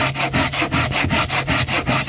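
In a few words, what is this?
hand saw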